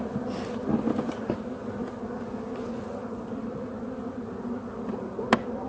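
Honeybee colony humming steadily in an open hive. Near the end there is a sharp click, then a lighter one.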